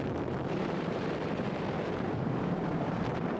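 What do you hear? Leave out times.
Cessna 152's four-cylinder Lycoming engine and propeller running steadily, mixed with heavy wind rush, as the aircraft lands.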